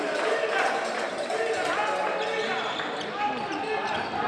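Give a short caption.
A handball bouncing on an indoor court floor during play, with players' and spectators' voices in a large echoing sports hall.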